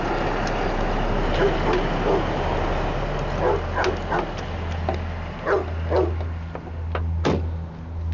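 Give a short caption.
Dogs barking.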